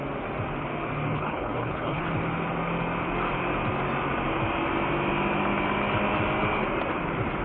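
Steady engine and road noise of a car heard from inside the cabin: a low hum over even tyre noise, growing slightly louder.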